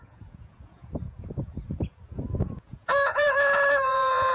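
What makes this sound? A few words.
rooster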